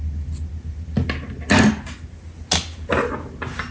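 A few short clicks and knocks, roughly a second apart, with the loudest about halfway in: small scissors snipping a yarn tail and being set down on a tabletop.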